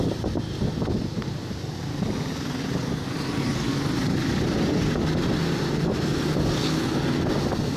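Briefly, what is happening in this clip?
Motorcycle engine running while riding, with heavy wind buffeting the microphone in short gusts.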